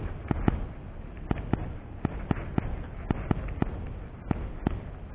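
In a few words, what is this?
fishing reel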